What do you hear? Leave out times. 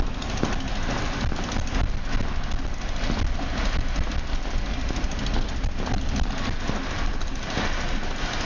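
A bicycle being pushed along paving, with a steady rapid rattling and a low rumble from the bike and its rolling wheels.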